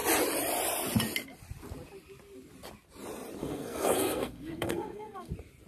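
A cobra hissing in two long forceful breaths, each lasting about a second and a half, the second about three seconds after the first. A few sharp clicks sound near the first hiss and a second after the second.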